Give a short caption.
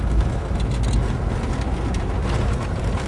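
Road and engine noise inside a moving car's cabin, a steady low rumble with a few short clicks and rattles scattered through it.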